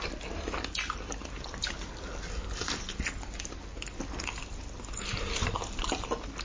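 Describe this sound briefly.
Close-miked eating: chewing and mouth noises, with a few brief slurps of spicy instant noodles and soft clicks of fingers working rice on a steel plate.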